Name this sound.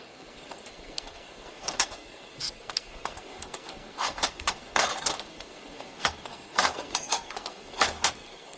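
ferro rod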